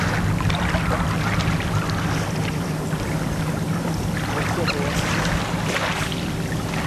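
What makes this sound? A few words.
engine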